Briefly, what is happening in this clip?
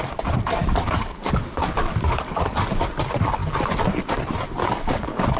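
Horse hooves clip-clopping on a trail, a continuous run of many sharp hoof strikes.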